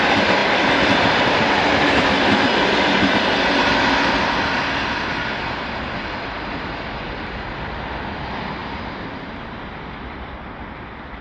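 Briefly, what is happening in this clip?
A Russian suburban electric multiple unit (elektrichka) passing close by on the tracks.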